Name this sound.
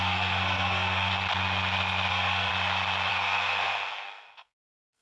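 ambience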